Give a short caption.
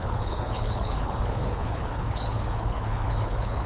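Small birds chirping over a steady low background rumble.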